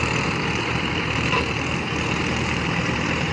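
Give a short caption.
Diesel engines of a Massey Ferguson and a Mahindra tractor running steadily.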